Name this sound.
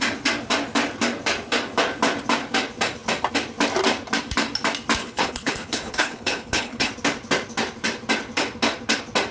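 hammer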